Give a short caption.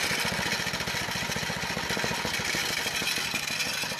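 Snowblower's small gas engine running steadily at about 3500 rpm.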